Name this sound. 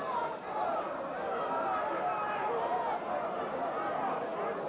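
crowd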